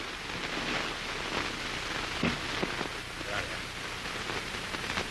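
Steady hiss and crackle of an early optical film soundtrack, with a few sharp clicks scattered through it.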